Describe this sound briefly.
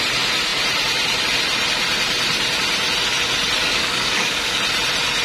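Homemade band sawmill running steadily, its motor and band blade making an even, unbroken whir.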